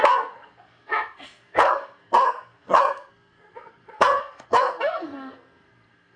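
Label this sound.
dog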